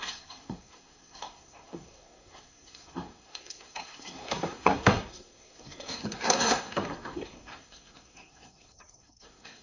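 Hands working inside an opened LCD monitor as binding tape is fixed over a cable connector: scattered light knocks and rustles of plastic and tape. There are two louder rustling bursts, about four and a half and six and a half seconds in.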